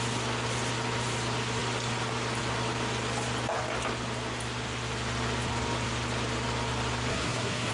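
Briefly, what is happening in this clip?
Steady low hum of a running fan.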